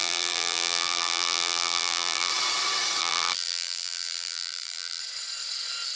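A 370-watt ATIKA BS 205 benchtop bandsaw running, its motor driving the wheel directly, with the blade cutting through a small pine block. The sound is loud and steady, and about halfway through it abruptly turns thinner and higher as the deep part drops away.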